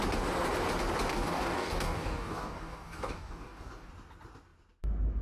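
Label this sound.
passenger train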